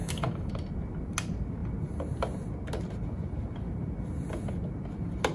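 A few scattered light clicks of a Phillips screwdriver working the screws out of the battery bracket inside a UPS, over low steady room noise.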